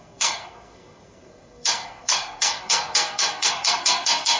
Calle Calvario, Guadalest, Alicante, Espagne - Castel de Guadalest - Espagne - Tourniquet métallique
Castel de Guadalest - Province d'Alicante - Espagne
Tourniquet métallique
Zoom F3 + AKG 451B